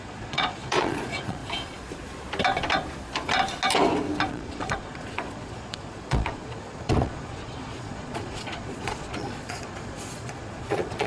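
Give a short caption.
Footsteps and irregular knocks and clanks on an aluminium extension ladder as a man in rubber boots climbs it carrying a length of eavestrough.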